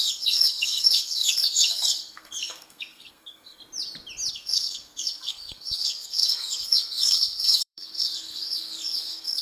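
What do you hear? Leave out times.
A brood of day-old chicks peeping continuously, many rapid, high, falling peeps overlapping.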